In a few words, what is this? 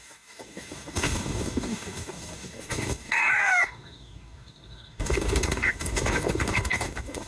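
rooster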